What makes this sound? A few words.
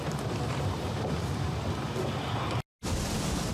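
wind noise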